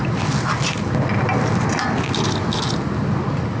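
Rubber hose being pushed and worked onto a catch can's fitting by hand: scattered clicks and scuffs over a steady low rumble.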